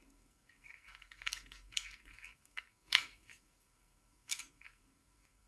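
Hands handling a plastic laptop battery pack and its leads: a handful of light clicks and rustles, the sharpest a little over two and a half seconds in.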